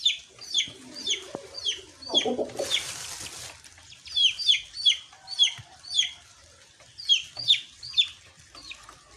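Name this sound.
bird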